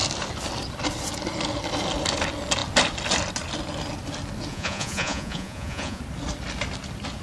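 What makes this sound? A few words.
tricycle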